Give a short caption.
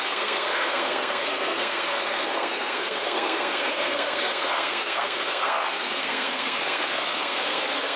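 Gravity-feed compressed-air spray gun hissing steadily as it sprays primer onto a car's trunk lid.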